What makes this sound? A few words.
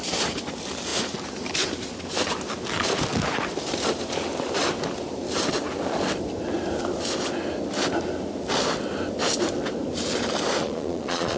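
footsteps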